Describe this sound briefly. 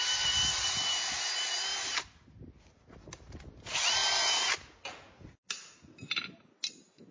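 Handheld power grinder with a sanding disc running at speed against a horse's hoof wall.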